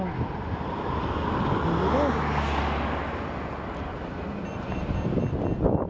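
A road vehicle passing by: its tyre and engine noise swells to a peak about halfway through, then fades, over steady street noise.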